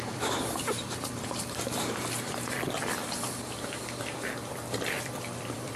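Newborn boxer puppies giving short, thin squeaks while the mother dog licks and noses them, with scattered wet licking clicks over a steady low hum.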